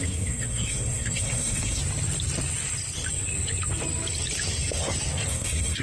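Water dripping and trickling from a bamboo fish trap into a metal pot as the trap is shaken out, with small clicks and taps of the bamboo slats. A steady high-pitched whine runs underneath.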